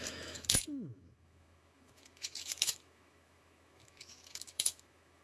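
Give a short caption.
Cupronickel Australian 20-cent coins clinking against each other and the table as they are picked up and set down one at a time.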